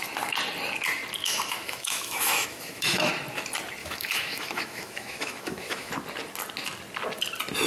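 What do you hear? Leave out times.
Close-up mukbang eating.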